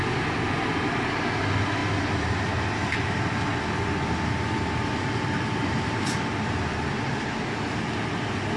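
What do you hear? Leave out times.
Steady mechanical hum and fan noise of cinema projection booth equipment.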